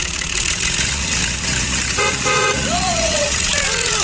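Tractor engine running steadily as the loaded trolley is pulled along, with a horn tooted twice in quick succession a little over two seconds in. A few high pitched sounds that rise and fall follow near the end.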